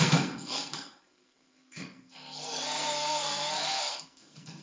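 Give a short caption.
Corded electric drill boring into a laminated cabinet panel, in two runs.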